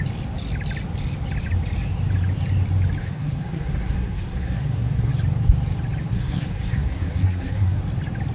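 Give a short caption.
Birds chirping.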